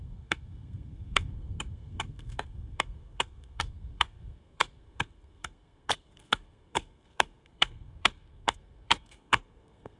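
Small hatchet chopping into the base of a standing sapling: a steady run of sharp wooden strikes, about two and a half a second, stopping shortly before the end. A low rumble sits under the first half.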